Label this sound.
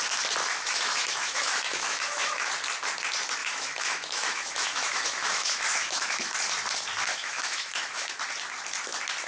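audience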